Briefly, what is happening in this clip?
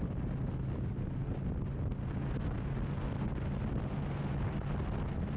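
Honda Shadow cruiser motorcycle's V-twin engine running steadily on the move, under heavy wind noise on the microphone.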